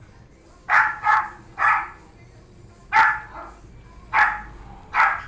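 Puppy barking: six short, high yaps, a quick pair and a third in the first half, then three single yaps about a second apart.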